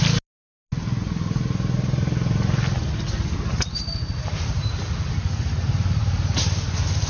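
Steady low rumble of outdoor background noise, cut by brief silences near the start and near the end; a short, thin high tone sounds about three and a half seconds in.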